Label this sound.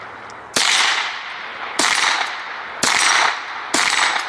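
rifle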